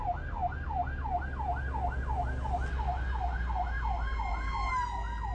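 Ambulance siren in a fast yelp, its pitch sweeping up and down about four times a second, heard from inside a moving vehicle's cab over a low engine rumble.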